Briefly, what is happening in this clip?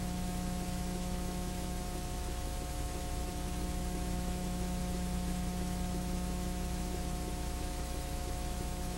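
Steady electrical hum under a hiss, with several steady tones.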